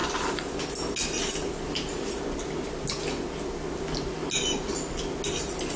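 Metal fork clinking and scraping against a plate of macaroni, a few scattered clicks with the sharpest about four seconds in, over a low steady hum.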